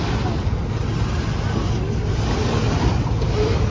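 An engine idling with a steady low rumble, over outdoor background noise.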